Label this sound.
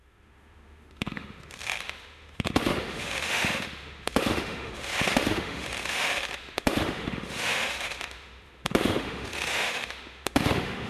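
firework cake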